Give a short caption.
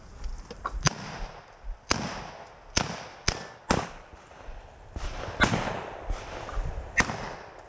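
A handgun fired repeatedly at targets: sharp shots in quick pairs and short strings, with brief pauses between them, about thirty shots in all.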